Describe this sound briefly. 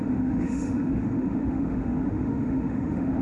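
Steady cabin noise of an Airbus A320neo on approach, the Pratt & Whitney PW1100G geared turbofan and rushing airflow heard from a window seat over the wing, with a faint steady hum.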